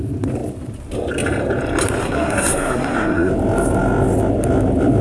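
Steady road and engine noise heard from inside a moving car's cabin, dipping briefly and then growing fuller about a second in.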